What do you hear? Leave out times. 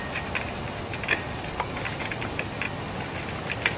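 Light, scattered metallic clicks and taps: a steel bolt with its flat washer and spacer being handled and slipped through the hole in an aluminum slide leg and its deck flange.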